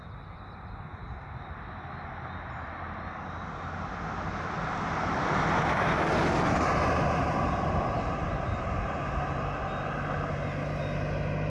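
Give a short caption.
Road vehicles passing by one at a time.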